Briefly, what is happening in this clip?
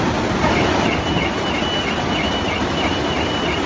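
Floodwater rushing through a street as a steady, even noise.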